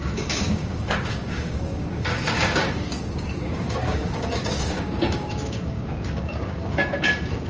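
Steady low rumble of a large steel rice-roll (bánh cuốn) steamer boiling hard under its cloth top. A few sharp metal clinks of the steamer and utensils break in, the loudest near the end.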